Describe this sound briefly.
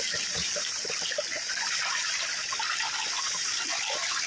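Spring water trickling and splashing in a small rocky pool, with small irregular drips and splashes.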